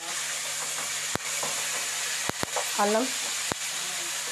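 Oil sizzling steadily in an aluminium kadai as a tempering of dals, peanuts, cashews, chillies and curry leaves fries, with the stirring spoon clicking sharply against the pan five times. A brief voice sound comes about three seconds in.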